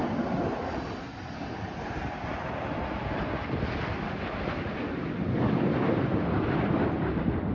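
Jet roar from a formation of Blue Angels F/A-18 Super Hornets flying past low. The noise dips briefly about a second in and swells again in the second half.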